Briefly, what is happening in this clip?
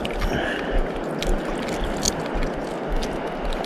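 Water washing steadily along a rocky shore.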